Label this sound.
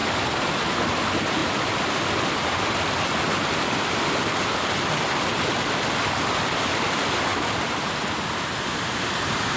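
stream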